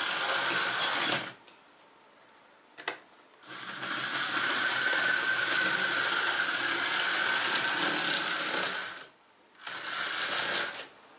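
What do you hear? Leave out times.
Electric motor of a 00 gauge model steam locomotive running with a steady whir and high whine as it hauls coaches round the track.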